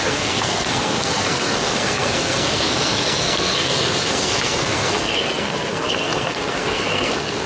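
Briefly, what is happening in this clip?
Steady rushing water.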